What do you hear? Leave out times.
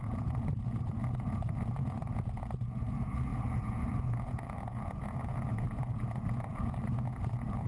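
Steady wind rush and road noise on the microphone of an action camera riding on a racing bicycle at speed.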